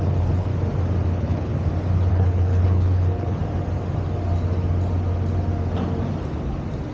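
Steady low drone of a car on the move: engine and road noise, with a few faint steady engine tones above the drone.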